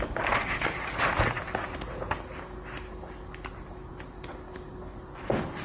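Paper book being handled and its pages leafed through: a few soft rustles and taps in the first two seconds, then a quieter stretch, with one sharp tap about five and a half seconds in.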